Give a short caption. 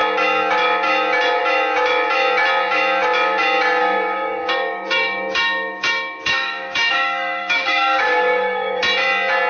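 Bronze church bells rung in a rapid, rhythmic repique, their clappers pulled by ropes. Several bells of different pitch sound over one another, and their ringing carries on between strikes.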